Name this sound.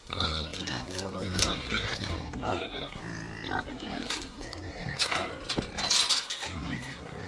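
pig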